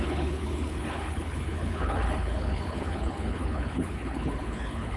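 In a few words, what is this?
vehicle engine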